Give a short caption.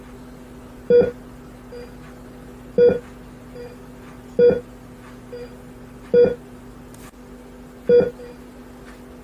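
Hospital heart monitor beeping with each heartbeat.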